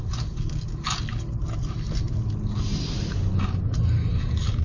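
Close-up chewing of french fries, with short crackling mouth clicks and a brief rustle about two and a half seconds in, over a steady low rumble.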